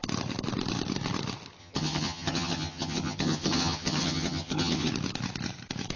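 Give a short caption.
500-gram multi-shot aerial firework cake firing.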